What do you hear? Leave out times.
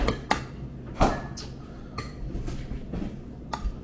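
A few scattered sharp clinks and knocks of dishes and utensils being handled on a table.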